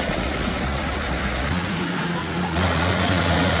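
Low, steady engine-like hum from the radio-controlled toy excavator as it lowers its bucket, shifting in pitch partway through. Near the end, a short rising high-pitched squeal.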